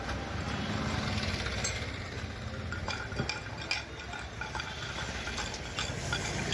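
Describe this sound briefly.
A nearby engine idling steadily, with scattered light clicks and scrapes from a farrier's hand tools working a horse's hoof.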